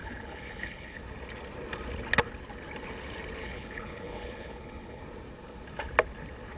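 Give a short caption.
Sea kayaking in open chop: water washing and splashing against a plastic sit-on-top kayak's hull with the paddle strokes, over a steady wash of sea and wind.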